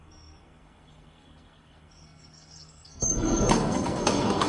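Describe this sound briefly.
Small birds chirping over outdoor background noise, with a couple of sharp clicks.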